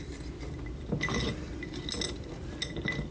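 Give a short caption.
Glass jar and metal jar lid clinking and tapping as they are handled on a wooden table: several light, separate clinks with a brief ring.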